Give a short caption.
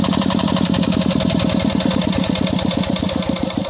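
LD 25 HP Peter-type diesel engine running steadily.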